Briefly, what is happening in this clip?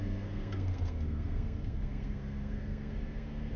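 VW Golf Mk2's 1.6-litre four-cylinder diesel engine heard from inside the cabin, pulling uphill.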